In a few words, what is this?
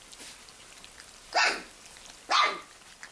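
dog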